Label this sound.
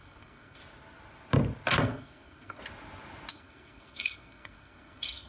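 spoon on tray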